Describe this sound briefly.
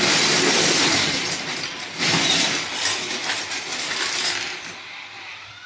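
Loose plastic Lego pieces clattering and scraping as the bucket of a motorised Lego Technic rope shovel digs into a heap of them.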